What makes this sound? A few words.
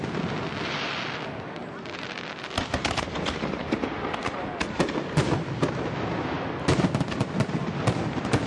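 fireworks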